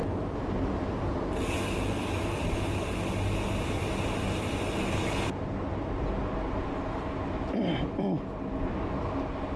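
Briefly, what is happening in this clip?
Steady rush of wind and tyre noise from a bicycle rolling through city streets.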